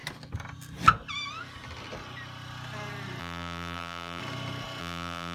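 A small engine running steadily at idle, with a few knocks and one loud bang about half a second in, followed by a short squeak that dips and rises.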